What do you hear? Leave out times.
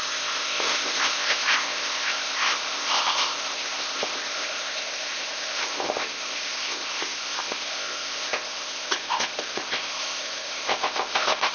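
Steady hiss with a few scattered knocks of wood and metal drawer slides as a wooden drawer is fitted.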